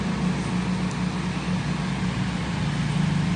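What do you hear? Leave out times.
A steady low mechanical hum, like a fan or small motor, running evenly with a faint hiss over it.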